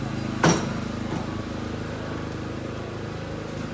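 A vehicle engine running steadily close by, with a single sharp knock about half a second in.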